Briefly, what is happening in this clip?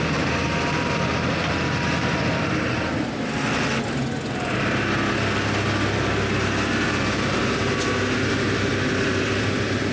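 Heavy diesel machinery running steadily: Fendt Vario tractors hauling dumper trailers and a Komatsu PC 210 LC hydraulic excavator loading them.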